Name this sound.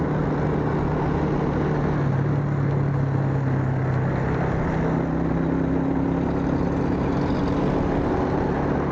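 motorcycle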